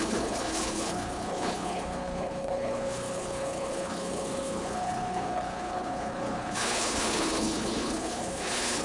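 Forage chopper driven by a small stationary engine running steadily while it shreds green leaves and grass stalks fed into its hoppers, with bursts of chopping noise as bundles go in. The engine pitch dips briefly under load about six and a half seconds in.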